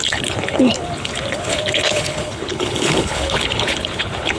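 Water trickling and splashing, with scattered small clicks and taps.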